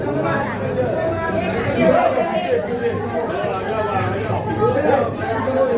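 Crowd chatter: many people talking over one another around the shrine, with no single voice standing out.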